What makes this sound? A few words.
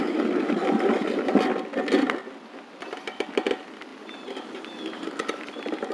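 satellite dish motor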